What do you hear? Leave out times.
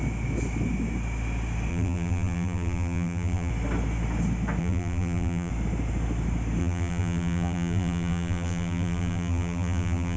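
Heavy machinery diesel engine running steadily at a low, even hum.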